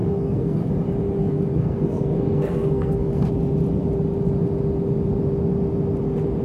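Cabin noise inside an Airbus A319-112 in flight: the steady rush and low rumble of airflow and its CFM56 turbofan engines, with a steady hum running through it. A faint brief click about two and a half seconds in.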